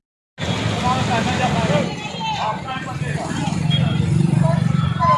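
People talking over the steady low hum of road vehicle engines, the engine hum louder in the second half. The sound drops out completely for a moment just after the start.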